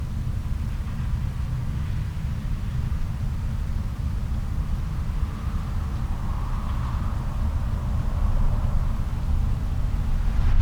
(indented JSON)
{
  "title": "Chapel Fields, Helperthorpe, Malton, UK - occasional thunder ...",
  "date": "2019-08-04 21:15:00",
  "description": "occasional thunder ... SASS on a tripod ... bird calls ... starling ... background noise ... traffic etc ...",
  "latitude": "54.12",
  "longitude": "-0.54",
  "altitude": "77",
  "timezone": "Europe/London"
}